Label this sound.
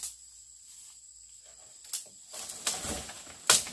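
snapping twigs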